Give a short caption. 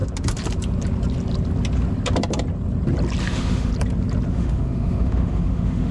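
Boat motor running steadily.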